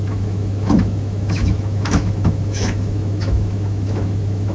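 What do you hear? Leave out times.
Irregular short clicks and knocks, about a dozen.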